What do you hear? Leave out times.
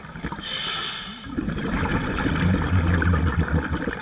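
Scuba diver breathing through a regulator underwater.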